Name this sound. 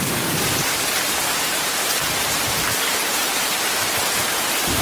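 thunderstorm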